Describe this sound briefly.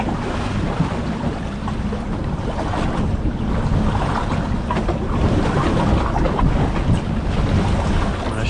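Wind buffeting the microphone over a steady low rumble and open-water wash around a drifting fishing boat.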